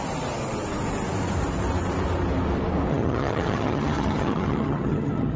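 Loud, steady jet noise from a Dassault Rafale fighter's twin turbofan engines as it flies overhead and away.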